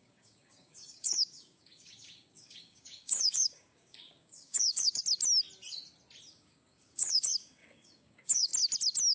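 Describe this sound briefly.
White-eye (pleci) singing in the 'ngalas' style.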